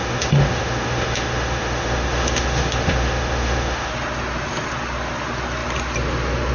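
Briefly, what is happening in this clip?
Clatter and knocks of kitchen items being handled on a table.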